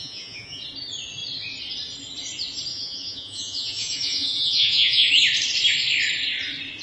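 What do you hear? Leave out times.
Recorded songbirds chirping rapidly and without pause, the chorus swelling and fading in waves.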